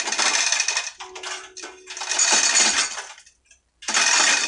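Steel chain of a manual chain hoist rattling and clinking as it is hauled hand over hand, lifting a truck engine. There are four pulls of about a second each, with a short pause before the last.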